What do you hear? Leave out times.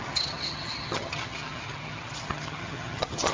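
Tennis serve and rally.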